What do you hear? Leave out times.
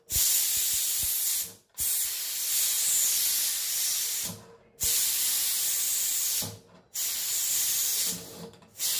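Steam hissing out of a stovetop pressure cooker as its weight valve is lifted by hand to release the pressure.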